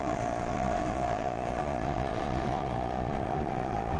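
Los Angeles Metro B Line subway train running away down the tunnel: a steady rumble of wheels on rail with a steady hum. There is one brief high click right at the start.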